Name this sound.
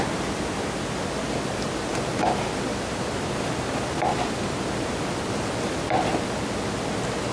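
knife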